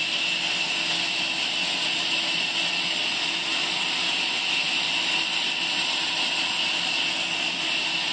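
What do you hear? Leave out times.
Horizontal band sawmill running steadily, its belt-driven blade sawing lengthwise through a log.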